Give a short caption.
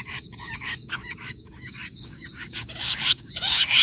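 Jungle bush quail calling.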